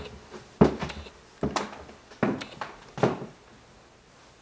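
Footsteps on a wood floor: five even steps a little under a second apart, each a short knock.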